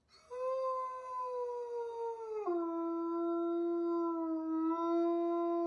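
A large wolf-like dog howling. One long howl that sags slightly, drops suddenly in pitch about two and a half seconds in, holds there, and slides down as it fades near the end.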